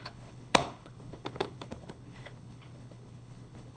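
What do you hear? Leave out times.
Hands shaping bread dough on a bamboo cutting board: scattered light taps and knocks.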